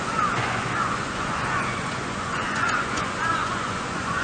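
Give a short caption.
A group of animals calling: many short, overlapping calls repeating throughout, over steady background noise.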